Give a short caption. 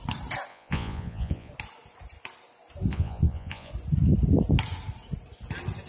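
Sound of a football practice on an artificial pitch: scattered sharp knocks of a ball being kicked, over wind buffeting the microphone in gusts, with faint distant voices of players.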